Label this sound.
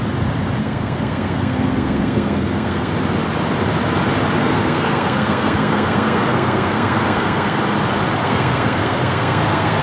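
freight train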